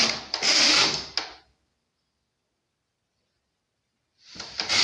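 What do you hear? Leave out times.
Flat-bed knitting machine carriage pushed back and forth across the needle bed, knitting four rows.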